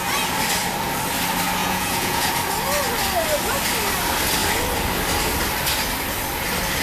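Steady rumble and hum of a PeopleMover ride train gliding along its track, with faint voices in the background.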